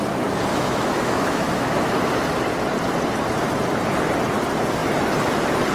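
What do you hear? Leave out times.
Steady rush of moving water, an even, unbroken noise with no distinct engine tone.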